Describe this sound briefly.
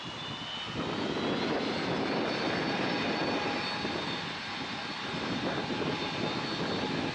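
Boeing 757 jet engines spooling up.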